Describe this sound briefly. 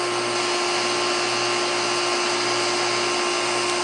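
Steady mechanical hum of a running machine.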